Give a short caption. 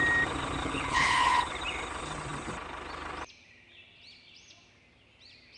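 A tractor engine running steadily.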